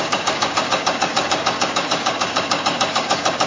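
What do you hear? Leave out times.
JCB 2180HD hydraulic breaker on a JCB NXT 215LC tracked excavator hammering rock in a fast, steady rhythm of blows, with the excavator's engine running.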